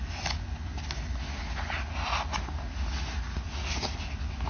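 Paper pages of a service folder being handled and turned: soft, irregular rustles and crinkles a few times, over a steady low hum.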